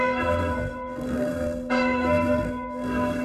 Rue de l'Église, Manou, France - Manou - Église St-Pierre de Manou
Manou (Eure-et-Loir)
Église St-Pierre de Manou
La volée manuelle
Centre-Val de Loire, France métropolitaine, France, 14 November